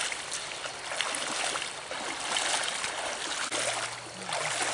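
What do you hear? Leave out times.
Shallow stream rushing steadily, with irregular splashes of legs wading through the water.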